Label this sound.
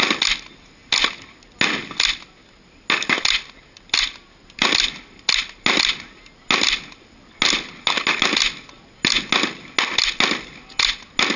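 rifle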